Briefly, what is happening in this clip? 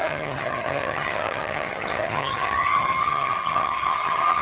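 A basketball being dribbled on a hardwood gym floor, a few low knocks, under a steady spread of crowd voices and shouts in a large gymnasium.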